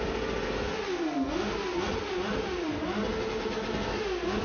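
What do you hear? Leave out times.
Motorcycle engine revved hard while standing still, held at a high, steady pitch with repeated quick dips and returns. It is being thrashed at high revs, the kind of abuse that leaves work for mechanics.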